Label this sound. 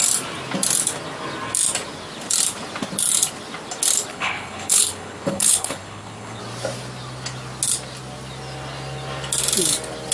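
ratchet wrench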